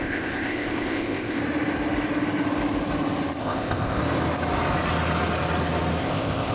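Coir mill machinery running steadily: the coconut-husk fibre-extracting drum and separator turning under motor power, a constant machine hum and rumble.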